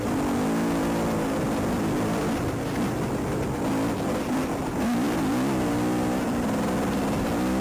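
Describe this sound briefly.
Off-road motorcycle engine running loud and close, its revs rising and falling again and again with the throttle as it rides a rough trail.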